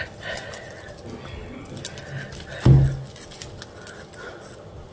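Fingers pressing and working loose potting soil in a plant pot: soft crumbly rustling and scratching with small ticks, and a single sharper thump about three seconds in.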